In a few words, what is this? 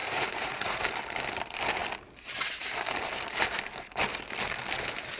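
plastic bag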